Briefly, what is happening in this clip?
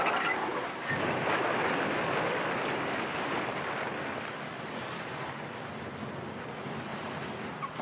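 Steady rushing noise of wind and sea.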